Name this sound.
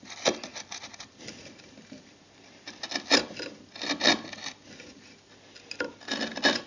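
chisel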